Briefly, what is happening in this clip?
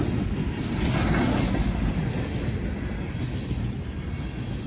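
Freight cars of an empty coal train rolling past close by.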